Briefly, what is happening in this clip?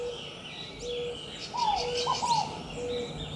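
Ruddy ground dove and scaled dove calling together. One dove repeats a steady run of short low coos, in stretches.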